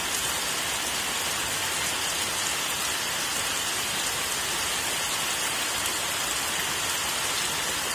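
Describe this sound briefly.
Steady rain falling on leafy trees.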